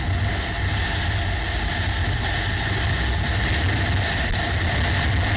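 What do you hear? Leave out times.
Dual-sport motorcycle engine running at a steady cruise on a gravel track, heard loud and unbroken from a helmet camera with a dense rush of wind noise over it.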